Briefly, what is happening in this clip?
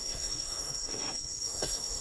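Steady high insect chirring in the background, with a few faint knocks and rustles.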